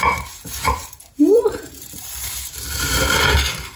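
A knife crunching down through the crisp fried shredded-pastry (kataifi) crust of an othmaliyeh: two sharp crunches in the first second, then a longer rasping crackle that builds and fades near the end as the blade saws through the crispy strands.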